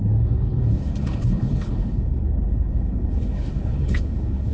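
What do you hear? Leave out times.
Low, steady rumble of a car moving slowly, heard from inside the cabin, with stretches of faint hiss and a few scattered light clicks.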